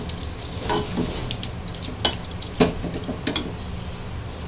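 Wooden spatula stirring mutton pieces in an aluminium pressure cooker, knocking and scraping against the pot several times, over a faint sizzle of the meat cooking in ghee and oil.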